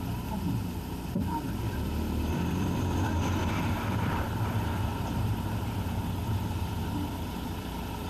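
Car engine and tyre noise of a car driving slowly, a steady low hum, with one short knock about a second in.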